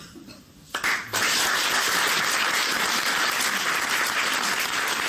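Audience applause breaking out suddenly about half a second in and going on as steady, dense clapping.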